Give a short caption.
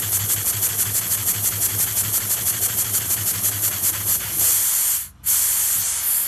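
Small 3D-printed compressed-air engine running, its exhaust giving a fast, even beat of hissing puffs.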